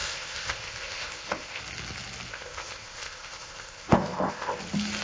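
Chopped carrots sizzling in butter in a stainless steel kadai while a spatula stirs them, scraping and tapping the pan now and then. The loudest knock comes about four seconds in.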